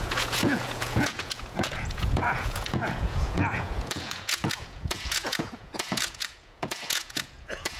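Umarex T4E HDX, a CO2-powered .68-calibre less-lethal launcher, firing a rapid, irregular string of shots at a person.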